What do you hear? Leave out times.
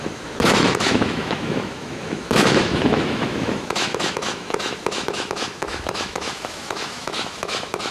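FP B307 "Armageddon" 120-shot multi-calibre firework cake firing.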